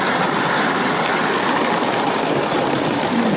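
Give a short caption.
Gauge one live steam model locomotive running past with its carriages: a rushing noise with faint irregular clicks of wheels on the track.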